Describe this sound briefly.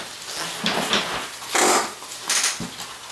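Nylon plate carrier and its webbing being handled while clips are fitted.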